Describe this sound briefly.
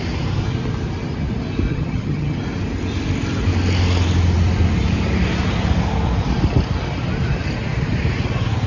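Steady road traffic running past.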